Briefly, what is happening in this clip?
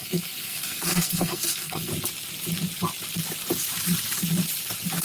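Pancake batter frying in oil in a nonstick pan: faint, irregular crackles and small pops.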